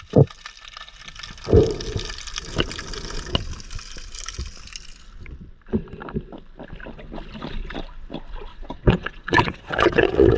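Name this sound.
water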